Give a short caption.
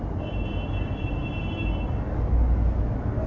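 Steady low rumble of background noise.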